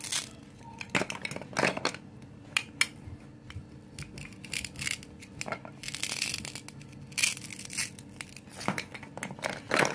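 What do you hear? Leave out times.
Hard plastic toy food pieces clacking and knocking against each other and the table as hands rummage through them, in irregular clicks, with a few longer rasps as hook-and-loop fastened halves are pulled apart.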